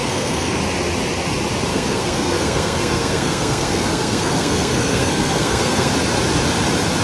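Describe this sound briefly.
Steady, even rush of a large waterfall, Narada Falls, its water noise spread from deep rumble to high hiss without any change.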